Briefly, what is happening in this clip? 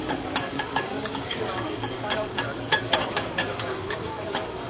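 Metal spatulas scraping and clicking against a flat steel griddle as sliced onion, chili and greens are stir-fried, over a steady sizzle.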